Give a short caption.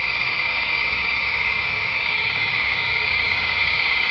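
Radio-controlled model helicopter running on the ground with its rotors spinning.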